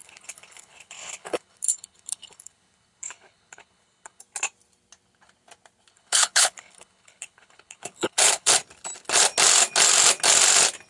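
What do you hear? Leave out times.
Tools and metal parts of a chainsaw top end being handled during a teardown: scattered light clicks and scrapes.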